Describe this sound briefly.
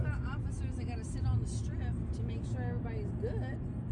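Steady low road rumble of a moving car, heard from inside the cabin, with faint, indistinct talk now and then.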